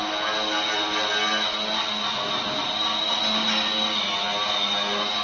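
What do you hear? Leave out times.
Power grinder running with a steady high whine.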